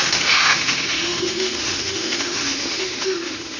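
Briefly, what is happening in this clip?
Butter sizzling as it melts in a hot frying pan.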